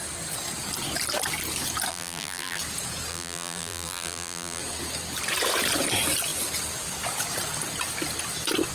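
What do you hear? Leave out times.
Muddy river floodwater trickling and lapping around tree trunks at the bank.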